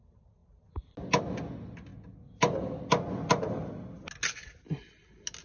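Steel tool knocking against a metal gearbox housing: a ringing metal clank about a second in, then three more in quick succession a second later, each ringing out, followed by lighter metallic clicks and taps.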